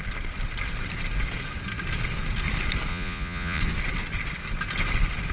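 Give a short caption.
Mountain bike riding fast down a rough gravel and dirt trail: a steady rumble and rattle of tyres and frame over stones, with wind buffeting the camera microphone and scattered sharper knocks from bumps.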